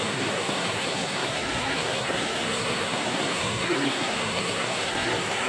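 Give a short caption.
Steady roar of a waterfall's falling and rushing water.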